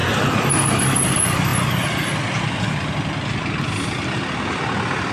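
Road traffic going by: a steady mix of engine and road noise from passing vehicles, slightly louder about half a second in.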